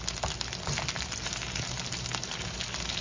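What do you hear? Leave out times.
Frozen Korean vegetable dumplings (pot stickers) pan-frying in a nonstick frying pan: a steady sizzle with frequent small crackles and pops.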